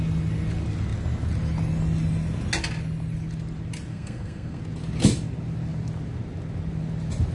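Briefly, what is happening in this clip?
Steady low drone of an idling diesel fire engine, with a few sharp knocks.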